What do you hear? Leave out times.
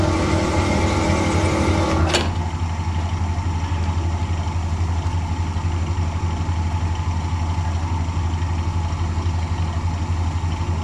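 Sunnen honing machine's motor running steadily.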